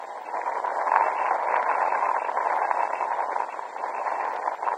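Steady, muffled outdoor ambience at a football pitch, a hazy noise with no clear voices, and one brief louder sound about a second in.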